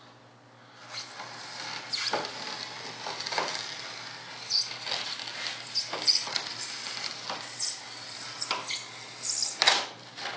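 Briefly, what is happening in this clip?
Knife dragging along the edge of a sheet laid on a workbench, cutting out a pattern: spells of scraping and rustling strokes with short pauses, and a few light knocks and clicks as the sheet is handled.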